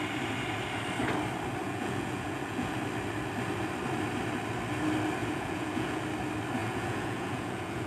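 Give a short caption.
Komatsu PC120-5 hydraulic excavator running as it digs and loads soil into a dump truck.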